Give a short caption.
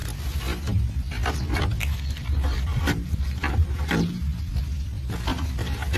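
Irregular light taps and clicks of hands and watermelon pieces knocking against a clear plastic jar as the bait is set inside, over a steady low rumble.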